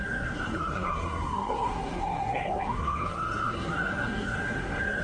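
Fire department vehicle's siren sounding a wail, heard from inside the cab. The tone climbs, then falls slowly, about once every five seconds, over the rumble of the engine and tyres.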